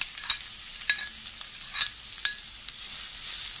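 Sliced onions sizzling as they fry in hot oil in a pan, a steady hiss with a few sharp ticks in the first half and again around two seconds in.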